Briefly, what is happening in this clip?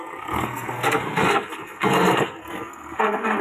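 JCB 3DX backhoe loader's diesel engine running steadily.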